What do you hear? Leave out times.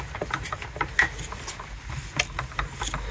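Light metallic clicks and small taps from an Allen key working the cylinder bolts of a Husqvarna 372XP chainsaw, loosening them a few turns, with three sharper clicks spread through it.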